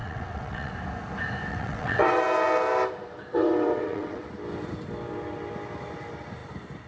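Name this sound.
train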